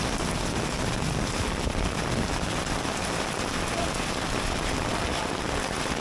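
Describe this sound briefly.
Steady rain falling on a wet, puddled lane.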